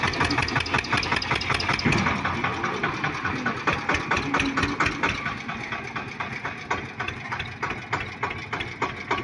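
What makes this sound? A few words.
tractor engine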